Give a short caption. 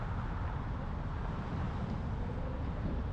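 Car driving through city traffic: a steady low rumble of engine and tyre noise.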